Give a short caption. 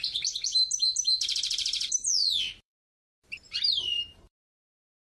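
European goldfinch singing: phrases of rapid, high twittering with sharp downward-sliding notes and dense buzzy trills, broken by short silent gaps. The later phrases are mostly the buzzy rattling trills.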